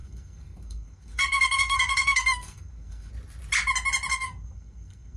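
A squeaky dog toy squeezed twice: a long warbling squeak of about a second, then a shorter one. It is a sound the puppy does not like very much.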